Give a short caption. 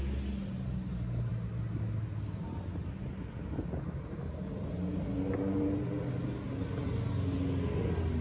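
Cars and trucks driving past one after another, their engines running and rising and falling as each goes by.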